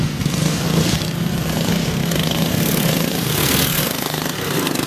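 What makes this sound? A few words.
lawn mower engine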